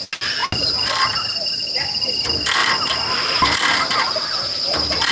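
Insects trilling outdoors in one steady high tone, joined for a few seconds by a second, lower steady tone. Several brief rustles or knocks, most likely from the hand-held phone, cut across the trilling.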